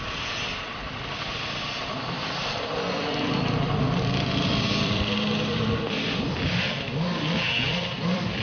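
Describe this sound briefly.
Off-road motorcycles running on a race course, their pitch rising and falling, over a steady rough rumbling noise.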